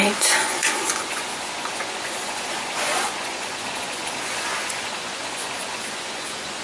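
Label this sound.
voice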